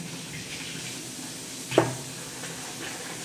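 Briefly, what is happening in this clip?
Kitchen sink tap running steadily while hands work under the water.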